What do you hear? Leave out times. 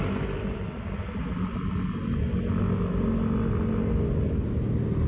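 Road traffic heard from a moving bicycle: motor vehicles passing in several swells of engine sound.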